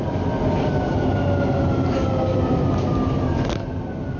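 Dubai Metro train running through an underground tunnel: a steady low rumble with a high whine that slides slowly down in pitch. Nearly four seconds in, there is a click, and the whine jumps back up and starts sliding down again.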